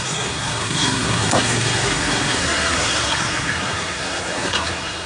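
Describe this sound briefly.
Motorcycle engines running in the street.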